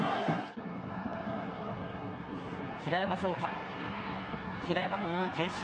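Steady stadium crowd noise from a televised football match, with two short bursts of a commentator's voice around the middle and near the end. The sound changes abruptly just under a second in, where one broadcast clip is cut into the next.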